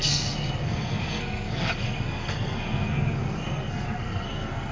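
Low, steady rumble of idling and creeping engines in a traffic jam, heard from inside a car, with a few brief sharp sounds near the start and about two seconds in.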